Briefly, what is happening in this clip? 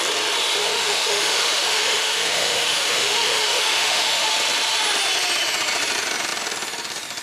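Electric hand mixer whipping cream cheese in a metal bowl. It starts and stops in short bursts that wind down, acting up in the thick icing.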